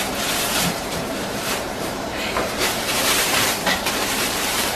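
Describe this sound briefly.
Irregular rustling, scraping and light knocks of hands making a sandwich at a kitchen counter as bread is handled.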